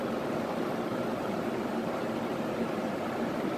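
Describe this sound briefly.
Trane XL 1200 Super Efficiency outdoor air-conditioner unit running: its condenser fan makes a steady whoosh, with a faint low hum underneath.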